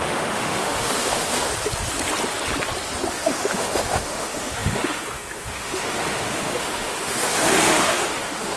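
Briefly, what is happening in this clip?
Sea waves breaking on the shore.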